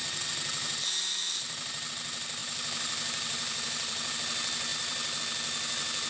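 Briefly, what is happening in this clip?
Electric drill spinning a brass wire wheel against a rusty Knipex side cutter, brushing off the rust: a steady high whine with a scrubbing hiss.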